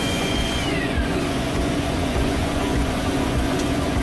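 Hydraulic torque wrench and its powered pump running: a loud, steady mechanical drone with uneven low pulses. A high whine slides down in pitch about half a second in.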